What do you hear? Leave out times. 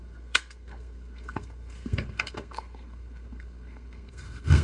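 Kitchen knife thinly slicing an onion on a wooden cutting board.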